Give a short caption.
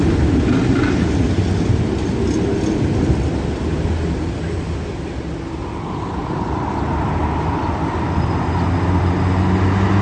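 LVS-86 tramcars passing over steady street traffic.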